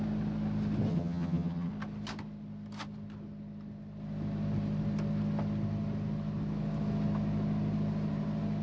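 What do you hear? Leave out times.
Outboard engine of a small motorized outrigger boat running steadily under way, with wind rumbling on the microphone.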